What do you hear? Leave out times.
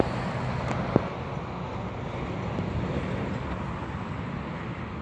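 Outdoor ambience: wind on the microphone over a low, steady rumble.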